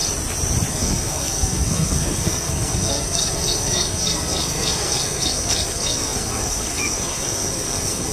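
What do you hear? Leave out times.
Steady high-pitched drone of insects in grassland.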